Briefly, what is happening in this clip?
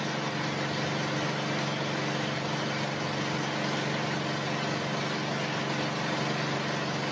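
A motor-driven machine running steadily with a constant hum under a noisy hiss.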